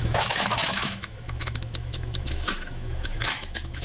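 Plastic toy car cracking and snapping as a car tyre rolls over it and crushes it: a rapid run of sharp cracks and clicks over a low steady drone.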